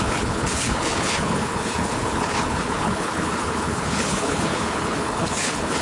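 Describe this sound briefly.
Fishing boat's engine running steadily.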